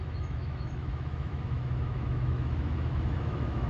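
Freightliner Class 66 diesel locomotive approaching under power at the head of a freight train: a steady low engine drone that grows louder as it nears.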